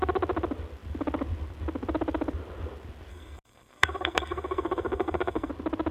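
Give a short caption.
Rabbit purring, the sound of a very content rabbit.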